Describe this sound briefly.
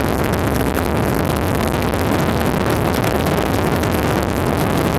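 Steady, loud rushing noise with a low rumble underneath and no clear tone: the engine and wind noise of a helicopter in flight.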